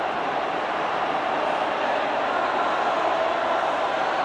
Bd Michelet, Marseille, France - Stade Vélodrome - Marseille - Euros 2016
Stade Vélodrome - Marseille
Demi finale Euro 2016 - France/Allemagne
Prise de son et ambiance à l'extérieure du stade.
7 July 2016, 21:30